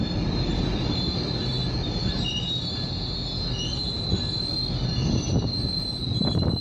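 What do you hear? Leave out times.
GO Transit commuter train arriving.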